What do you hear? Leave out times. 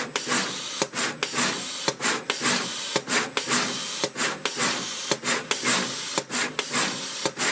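Surface-mount pick-and-place machine running.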